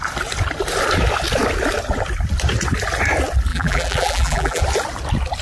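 Shallow bay water splashing and sloshing in short, irregular splashes, over a low steady rumble.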